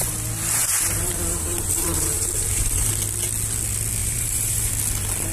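Wasps buzzing around their nest inside an old beehive, a faint wavering hum, with a short rustle about half a second in.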